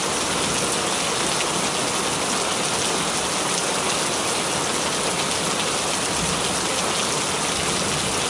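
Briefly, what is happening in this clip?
Steady rain, an even hiss with a dense patter of drops that holds at one level throughout.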